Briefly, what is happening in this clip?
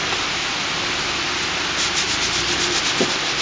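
Jeep Wrangler JK Unlimited crawling up a muddy rock ledge.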